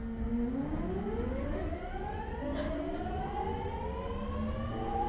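Inverter and traction motors of a Tokyo Waterfront Area Rapid Transit 70-000 series train, with its original unrenewed VVVF inverter, heard from inside the car as the train accelerates. Several whining tones climb together and jump to a new pitch pattern about two and a half seconds in and again near the end, as the inverter changes mode. Underneath is a steady low rumble from the running gear.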